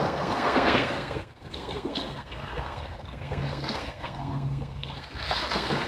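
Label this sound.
ocean waves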